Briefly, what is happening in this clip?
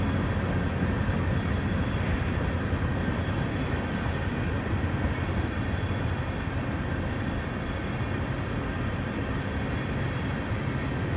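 A freight train's tank cars rolling past at steady speed: a continuous rumble of steel wheels on rail with a clatter running through it.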